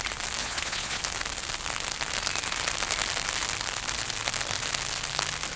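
Steady rain, with many small drops tapping on the canopy of an umbrella held overhead.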